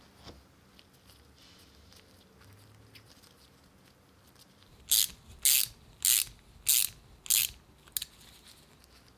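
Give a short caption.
Small metal parts of a bicycle caliper brake being handled and fitted together, with faint clicks and rubbing.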